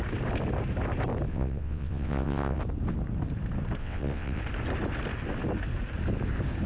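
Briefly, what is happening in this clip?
Heavy wind buffeting on the microphone of a camera riding on a mountain bike at speed down a dirt trail, mixed with the steady rush of tyres on loose dirt and gravel and small knocks and rattles from the bike.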